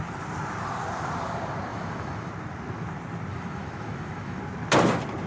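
Steady road and engine noise heard from inside a car. About four and a half seconds in comes a loud crash, with a second loud hit about half a second later, from a car-to-car collision.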